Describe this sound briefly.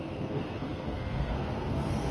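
Bombardier T1 subway train moving along the station track: a steady rumble of wheels and running gear.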